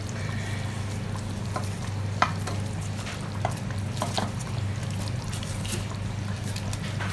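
Sweet and sour sauce simmering in a saucepan, popping and crackling in scattered small clicks, while pieces of fried chicken are slid in from a plate with a few soft knocks; the sharpest click comes about two seconds in. A steady low hum runs underneath.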